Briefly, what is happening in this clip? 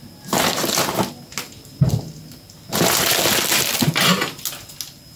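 A plastic bag crinkling and rustling as it is handled and crumpled, in three bursts.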